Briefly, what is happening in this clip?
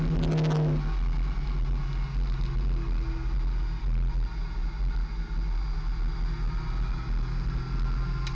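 Kawasaki ZX-6R Ninja 600's inline-four engine running under way.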